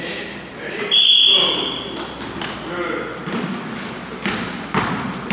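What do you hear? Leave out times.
Basketballs bouncing over and over on a gym floor, with voices in the background of a large hall. Three short high-pitched tones cut through.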